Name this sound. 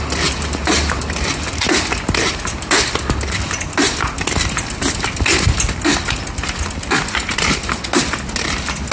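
footsteps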